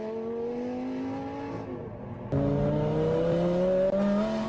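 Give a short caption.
Lamborghini Gallardo V10 with an Armytrix exhaust accelerating hard through the gears. The pitch climbs and drops at each shift, and there are bursts of crackles and pops between pulls.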